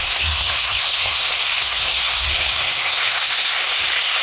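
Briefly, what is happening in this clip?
Pieces of seasoned wild bird frying in hot oil in a stainless steel pan.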